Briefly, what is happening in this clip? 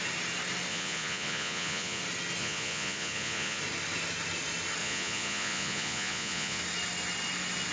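Oxygen-LPG cutting torch burning through steel plate: a steady hissing roar with a wavering whine running through it.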